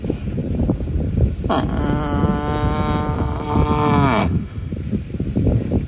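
A water buffalo lowing: one long, steady-pitched call about two seconds in, lasting some two and a half seconds and dropping in pitch as it ends. Low crunching of grass being torn and chewed runs underneath.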